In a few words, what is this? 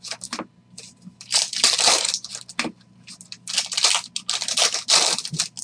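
card pack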